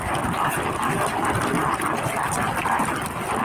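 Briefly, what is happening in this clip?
Freshly caught small fish flapping in a boat's fish hold: a dense patter of short slaps and taps over a steady background noise.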